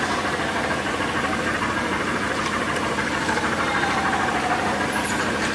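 A distant engine running steadily, a low mechanical hum, with a faint tone that falls slowly in pitch over the last couple of seconds.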